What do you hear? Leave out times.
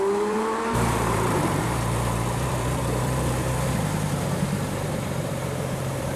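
Supercar engines on the street. A Lamborghini Gallardo's V10 accelerates.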